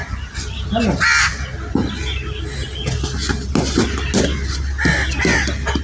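Cricket bat striking the ball once with a sharp crack about three and a half seconds in, the loudest sound here, among several short harsh calls and a few voices.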